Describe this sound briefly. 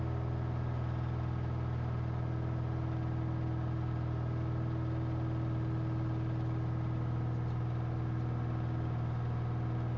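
Cessna 172's piston engine and propeller droning steadily in flight, heard from inside the cockpit, with an even, unchanging pitch.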